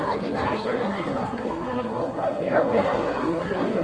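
Several people talking at once, their voices overlapping so that no single voice stands out: open-air chatter on a rugby pitch during a break in play.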